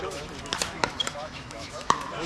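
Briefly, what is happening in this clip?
Pickleball paddles striking hard plastic balls: a steady scatter of sharp pops from several courts at once, irregular in timing, over the murmur of players' voices.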